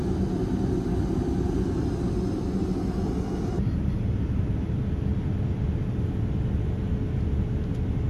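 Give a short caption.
Steady roar of engine and airflow noise inside a Boeing 787-9's passenger cabin, heard in several cut-together segments.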